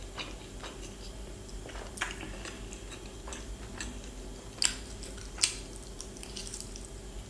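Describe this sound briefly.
Close-miked chewing of a mouthful of fried rice, with a metal spoon clicking now and then against a glass bowl.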